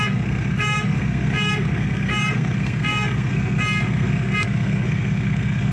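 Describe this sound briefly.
1998 Mercedes-Benz E300's 3.0-litre turbodiesel inline-six idling through a 3-inch turbo-back straight-pipe exhaust with no muffler.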